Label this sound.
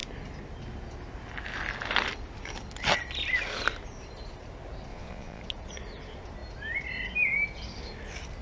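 footsteps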